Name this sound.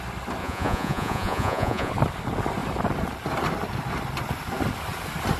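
truck engine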